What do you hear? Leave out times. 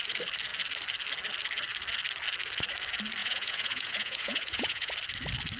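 Steady high, rapid chirring of a dense insect chorus, with a few soft scattered ticks beneath it.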